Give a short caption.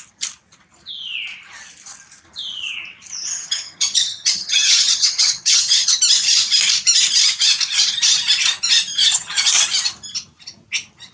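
Birds calling: two short falling chirps.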